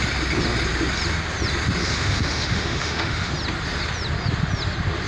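Week-old chicks peeping steadily, a string of short high notes that fall in pitch, about two or three a second, with hens clucking low now and then.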